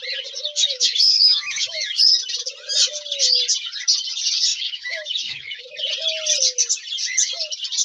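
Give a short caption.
A flock of budgerigars chattering and chirping without pause, high and dense.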